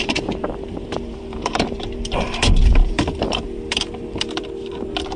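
Clicks, knocks and rattles of a plastic lidded box being opened and rummaged through by hand, with a loud low rumble about three seconds in.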